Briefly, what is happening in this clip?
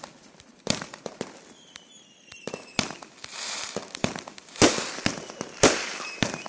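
Aerial fireworks bursting in a rapid series of bangs.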